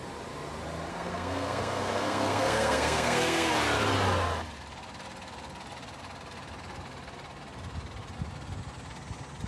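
Honda Acty kei truck's small three-cylinder engine driving toward and past, growing louder and then dropping in pitch as it goes by. The sound cuts off abruptly a little under four and a half seconds in, leaving only a faint low background.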